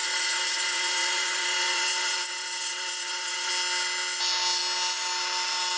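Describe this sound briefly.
TIG welding arc on an aluminium cylinder head, a steady hiss with a constant hum under it, welding up cracks in a combustion chamber.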